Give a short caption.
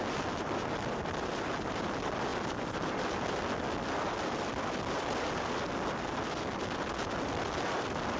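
Steady wind rush on the microphone over the running noise of a train hauled by the GNR V class 4-4-0 compound steam locomotive No. 85 Merlin at speed, heard from an open carriage window just behind the tender.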